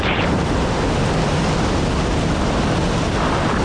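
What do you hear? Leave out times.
Steady wind rush buffeting the microphone of a fast-moving e-bike.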